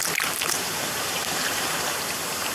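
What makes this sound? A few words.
crow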